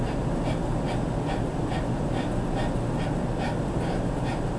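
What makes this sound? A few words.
breathing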